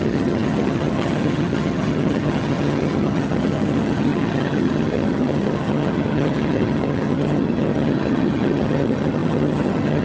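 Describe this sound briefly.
Freight train cars rolling steadily past at close range: a continuous rumble and clatter of steel wheels on the rails.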